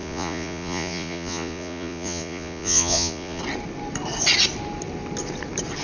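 A fork stirring beaten eggs in a metal pot, scraping and clinking against the pot in short strokes, with louder scrapes near the start, about halfway through and about four and a half seconds in.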